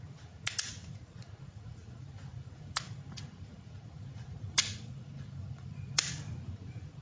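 Plastic clips of an Oppo F5's back cover snapping loose as it is pried off by hand: about six sharp snaps at irregular intervals, the loudest around the middle, over a low steady hum.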